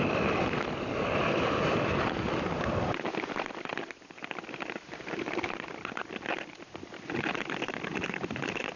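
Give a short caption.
Nordic touring skates scraping and gliding on black lake ice, with many sharp taps of ice-testing poles striking the ice.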